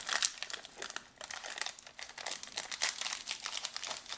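Small foil snack packet of peanuts crinkling and rustling as it is worked open by hand, a dense run of irregular crackles.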